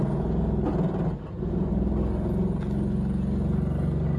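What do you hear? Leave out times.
Hydraulic breaker on a Doosan excavator hammering rock, a rapid, steady pounding over the running engine.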